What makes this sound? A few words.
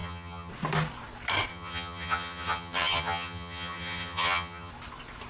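dishes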